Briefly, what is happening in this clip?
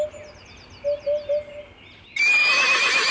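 A string of different animal calls one after another, each cut short.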